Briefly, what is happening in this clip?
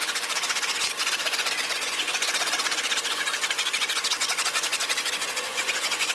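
Sheet-metal patch panel being rolled back and forth through an English wheel, smoothing out the hammer marks in the panel.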